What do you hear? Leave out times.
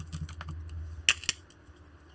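Small screwdriver driving the screws back into an Acer Aspire 3 laptop's plastic bottom cover.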